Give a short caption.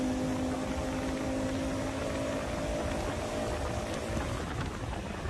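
Motorcycle engine running while riding, its note climbing slowly as the bike pulls.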